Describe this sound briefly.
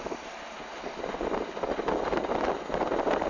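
New Holland TX68 Plus combine harvester running while cutting wheat, heavily buffeted by wind on the microphone in irregular gusts.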